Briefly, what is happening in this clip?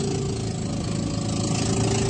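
Engine of a motorized outrigger boat (bangka) running steadily under way, a constant drone with a hiss of wind and water over it.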